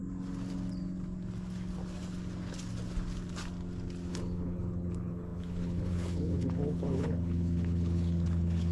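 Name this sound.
machine hum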